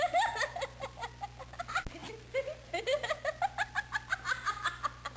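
A person laughing and giggling in a long, unbroken run of quick, rising "ha" sounds.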